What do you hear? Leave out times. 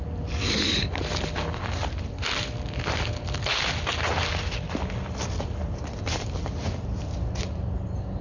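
Footsteps crunching through dry leaves and forest litter.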